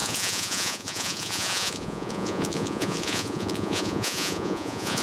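Thin plastic food packaging crinkling and crackling as it is grabbed off a shelf and handled, over a steady background hum.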